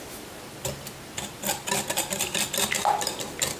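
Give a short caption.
A metal wire whisk beating a runny egg and butter mixture in a glass mixing bowl.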